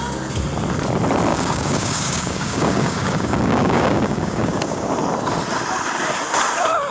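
Rushing wind noise on the camera microphone while riding, mixed with a snowboard sliding and scraping over slushy snow.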